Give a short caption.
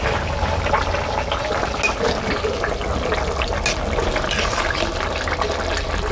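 Papaya and tangra fish curry simmering in a pan, its thin gravy bubbling steadily, with a few faint clicks.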